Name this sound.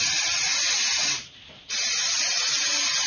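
spray can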